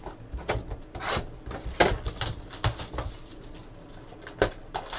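Trading-card box and packs handled on a tabletop: cardboard and foil rustling with a string of sharp clicks and taps, the loudest about two seconds in.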